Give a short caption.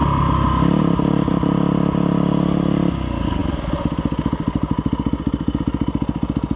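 A 2001 Yamaha WR250F's 250 cc four-stroke single-cylinder engine running under way, its revs rising and falling with the throttle and the gear changes.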